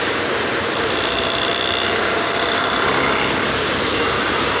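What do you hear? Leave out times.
Loaded freight hopper wagons rolling past on the rails: a steady rolling noise of steel wheels.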